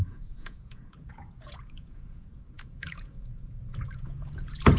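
Kayak paddle blade dipping into the water and dripping as it nudges a floating, stunned crappie, with small splashes and light ticks. Near the end comes one louder thump.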